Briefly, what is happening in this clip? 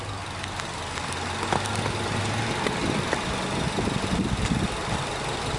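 Subaru Legacy B4 2.0GT's turbocharged 2.0-litre flat-four (boxer) engine idling, heard at the open engine bay.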